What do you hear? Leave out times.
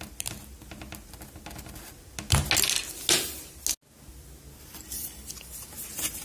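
Small clicks and crackles of hard plastic being worked against a hot cutter blade fitted to an electric soldering iron.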